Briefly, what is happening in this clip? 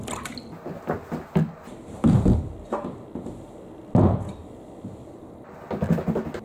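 Water splashing as a hand stirs a tub.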